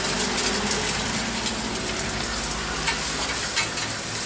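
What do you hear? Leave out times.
Pork jerky slices and halved bread loaves sizzling on a hot flat griddle.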